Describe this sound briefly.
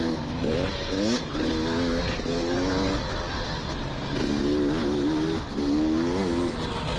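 KTM dirt bike engine revving hard at race pace, its pitch rising and falling again and again as the rider works the throttle and gears. Wind rushes over the bike-mounted microphone throughout.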